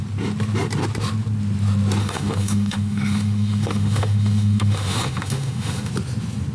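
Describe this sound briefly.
Fingers handling small metal parts at a car's clutch pedal and master-cylinder pushrod: light clicks and scraping.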